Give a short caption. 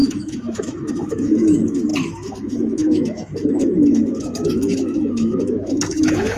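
Domestic pigeons cooing over and over, a low rolling coo repeated all through.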